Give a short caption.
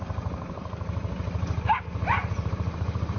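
A dog barks three short times.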